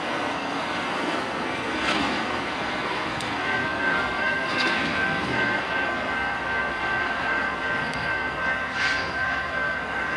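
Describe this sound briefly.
Freight train rolling past with steady wheel-on-rail noise and a few sharp clanks.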